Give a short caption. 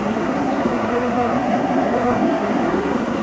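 Heavy diesel earthmoving machinery running steadily, a continuous rush of engine noise with faint whining tones.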